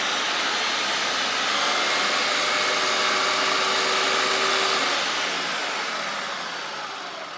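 Ninja Mega Kitchen System BL770 1500-watt blender motor running at speed with an empty pitcher, working again after a failed capacitor was replaced. About five seconds in it is switched off and spins down, fading over the last few seconds.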